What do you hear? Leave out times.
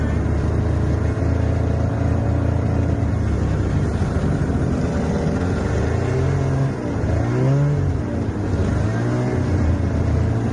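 Snowmobile engines running under way.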